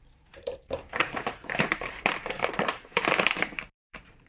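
Brown paper bag crinkling and rustling in irregular bursts as it is gripped and shea butter is scooped out of it by hand.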